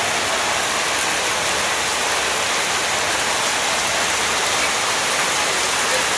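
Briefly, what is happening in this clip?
Steady rain falling, an even hiss without separate drops or changes.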